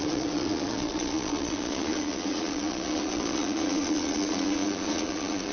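Electric sevai (vermicelli) extruder machine switched on and running with a steady hum while it presses kneaded wheat dough.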